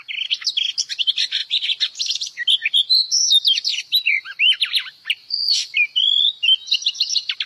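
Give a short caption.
Oriental magpie-robin singing: a fast, varied run of whistles, trills and chattering notes with hardly a pause.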